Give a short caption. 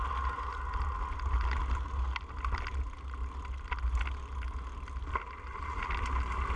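Mountain bike rolling along a dirt singletrack, heard from a camera mounted on its handlebar: a steady low rumble with frequent short knocks and rattles as the bike goes over the rough ground.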